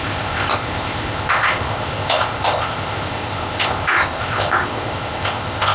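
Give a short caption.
Irregular clicks and light metallic clinks and knocks as an industrial sewing machine clutch motor and its mounting fittings are handled and positioned on a wooden table top, over a steady low hum.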